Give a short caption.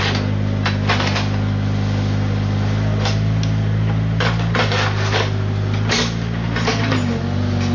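Small tracked excavator's diesel engine running, its note shifting a few times, under irregular sharp metal clanks and knocks of steel bars and tools working rail and ballast stone.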